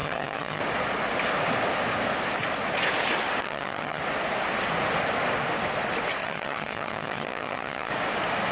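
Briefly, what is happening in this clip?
Steady rush of a fast-flowing, flood-swollen river.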